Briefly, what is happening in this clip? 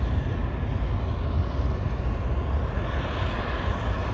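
Airbus A380 taking off at full thrust, its four Rolls-Royce Trent 900 turbofans loud, with a whine that falls in pitch as it passes.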